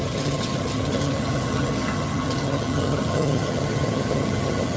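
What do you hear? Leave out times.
Minced beef with grated carrot and garlic sizzling lightly as it fries in a pan, over a steady low hum.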